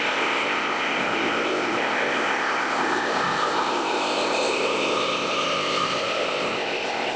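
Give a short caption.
Radio-controlled model articulated dump trucks running: a steady whir and grind of small electric drive motors and gearboxes with a faint whine.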